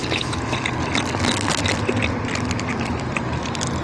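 A person chewing a mouthful of soft smoked salmon: small wet mouth clicks scattered through, over a steady low background hum.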